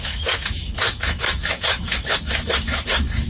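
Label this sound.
pepper mill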